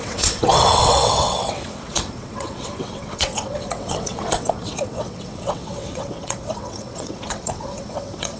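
A shot glass knocks down on the table, then a loud, wheezy exhale after a shot of soju, lasting about a second. After that, a person chewing raw brown croaker sashimi with small wet clicks and smacks.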